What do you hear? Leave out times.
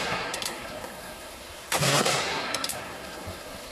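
Five shots from a Colt Cattleman black-powder revolver with a 4¾-inch barrel, loaded with 30 grains of Swiss 3F powder.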